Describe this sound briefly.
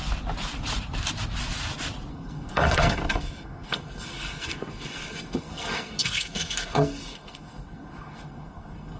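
Oily pump parts handled and knocked against a plastic tray.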